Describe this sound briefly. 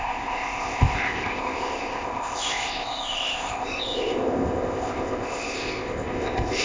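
Radio-controlled Tamiya-style scale Scania trucks driving: a steady mechanical whine and hum from their motors and drivetrains, with two brief hissing rushes.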